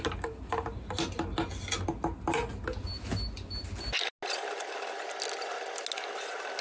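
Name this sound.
tapping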